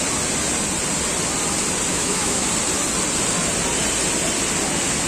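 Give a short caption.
A river in flood: a torrent of muddy water rushing loudly and steadily.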